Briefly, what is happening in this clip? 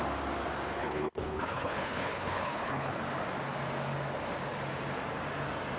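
City street traffic: a steady wash of passing cars' engines and tyres with a low engine drone underneath.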